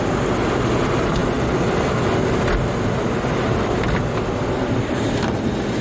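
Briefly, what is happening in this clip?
Car wash tunnel dryer blowers, heard from inside the car as a loud, steady rush of air while the water is blown off the glass, with the noise running on unbroken as the car rolls out of the tunnel.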